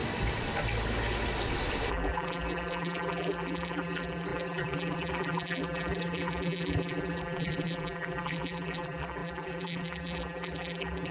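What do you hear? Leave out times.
Sound-art playback in a room.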